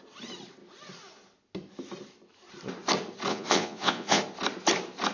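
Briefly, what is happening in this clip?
Hand plane running on its side along a ramped shooting board, shaving end grain. The plane's body slides on the ramp's low-friction sheet. Softer sliding passes come first.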